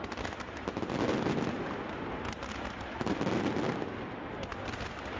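Aerial fireworks display: a dense, continuous barrage of shell bursts and crackling stars, swelling louder about a second in and again past three seconds.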